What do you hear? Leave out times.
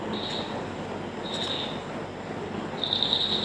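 Insect chirping in short high trills, five of them.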